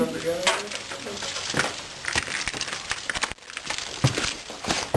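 Scattered sharp clicks and snaps of airsoft guns firing and BBs striking, irregular rather than in a steady burst, with a brief voice right at the start.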